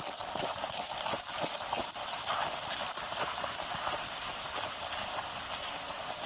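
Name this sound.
snowshoe footsteps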